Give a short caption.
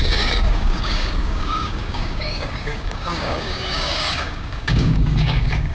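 Electric RC car driving over concrete, picked up by a camera mounted on the car: a continuous low rumble of tyres and vibration.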